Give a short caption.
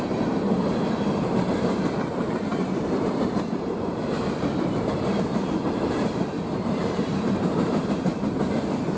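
A CSX GE diesel locomotive sounds two long horn blasts.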